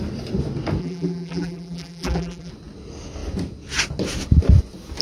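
Scattered soft knocks and low thumps from the handheld camera being moved and footsteps on carpet, with a cluster of thuds near the end.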